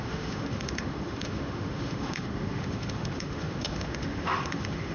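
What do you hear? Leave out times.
A hamster nibbling a piece of food, giving small irregular crunching clicks over a steady low background noise.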